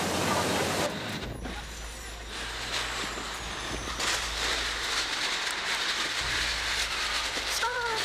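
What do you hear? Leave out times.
Wind and the rushing water of a fast ferry's wake on an open deck.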